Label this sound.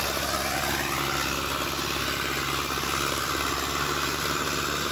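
tractor engine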